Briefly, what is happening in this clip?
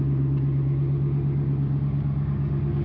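Straight-piped Dodge Challenger Scat Pack's 392 (6.4-litre) HEMI V8 exhaust running steadily with a deep, loud drone.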